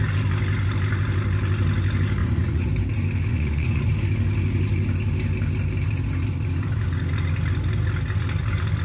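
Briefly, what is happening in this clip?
Sixth-generation Chevrolet Camaro V8 with long-tube headers starting up.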